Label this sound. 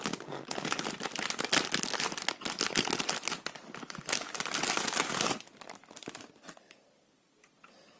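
plastic wrapper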